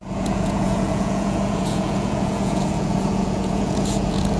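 Steady mechanical hum of a diesel passenger train idling while it stands at a station, a low drone under a constant hum, with a few faint clicks. It begins a moment in.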